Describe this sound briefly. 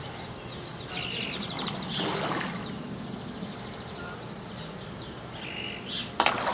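Hooked tambaqui thrashing at the water's surface near the bank, in four bursts of splashing.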